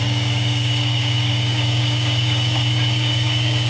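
Electric blender running at a steady speed, its motor whirring with a high whine, as it purées cilantro, mint, green chillies and lime juice with a little water into a smooth green chutney.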